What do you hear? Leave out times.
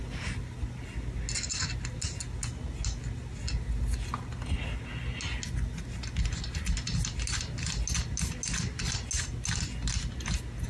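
Light, quick clicks and taps of a Yamaha Grizzly 660 carburetor's metal body and small brass parts being handled and fitted by hand.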